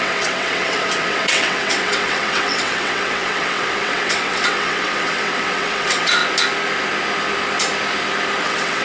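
Steady electrical hum of studio equipment with a few sharp clicks, the loudest about a second in and a pair about six seconds in, as the steel blowpipe sits in the fluted mold.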